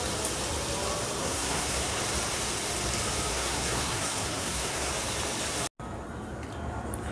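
Chicken bhuna curry sizzling in oil in the pot as a steady hiss, which stops abruptly about six seconds in. A few light clicks follow.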